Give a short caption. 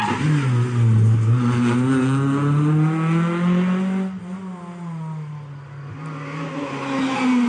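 Rally cars on a tarmac special stage at high revs, the engine note climbing and falling repeatedly through gear changes and lifts off the throttle as they pass.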